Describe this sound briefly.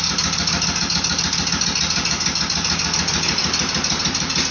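Kawasaki Vulcan 88 (Vulcan 1500) V-twin engine idling with a steady pulsing beat.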